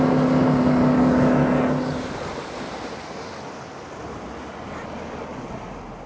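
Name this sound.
outboard motor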